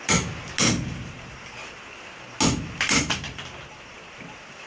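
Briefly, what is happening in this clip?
Hammer blows on an iron chisel held against the edge of a stone slab, chipping it into shape as a lithophone bar. Seven sharp, ringing strikes come in groups of two, two and three.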